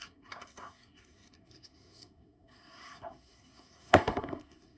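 Paper pages of a leatherbound hardcover book being turned by hand: soft swishes and rustles, then a louder, crisper page flap about four seconds in.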